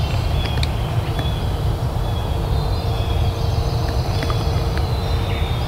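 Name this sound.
turkey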